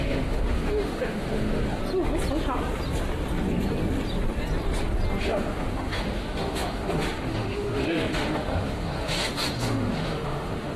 El Ksour, Marrakesch, Marokko - street ambience at mosque Mouassin
unexcited street live and ambience at mosque Mouassin
(Sony D50, DPA4060)